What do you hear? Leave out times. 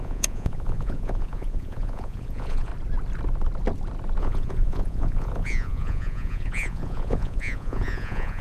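A flock of gulls calling over the water.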